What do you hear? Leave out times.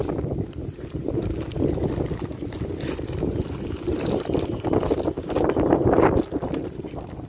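A plastic bag of popcorn crinkling and crackling in short bursts as it is handled and opened, over wind buffeting the microphone for the first two-thirds or so.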